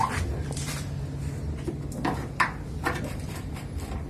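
Scattered clicks and knocks of hands working on a washing machine's opened cabinet and its plastic and sheet-metal parts, the sharpest right at the start and about two and a half seconds in.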